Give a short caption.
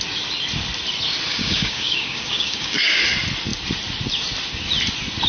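Birds chirping in the background with many short calls.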